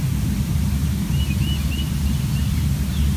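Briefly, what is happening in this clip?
Wind rumbling on the microphone.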